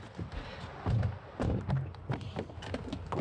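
A string of knocks and thuds, the loudest about half a second in, as the motorhome's cab door is opened and shut and things are handled.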